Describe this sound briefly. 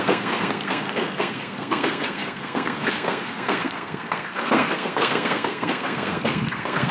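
Hailstones and rain pattering against a building and the ground as a dense, steady clatter of many small impacts.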